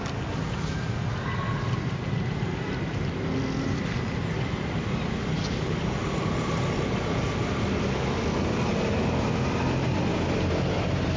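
Steady low rumble of distant motor traffic, growing slightly louder toward the end.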